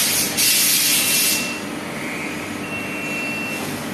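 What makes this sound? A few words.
machinery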